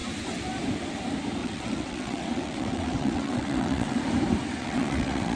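Steady rumbling noise of sea wind and surf, buffeting the microphone.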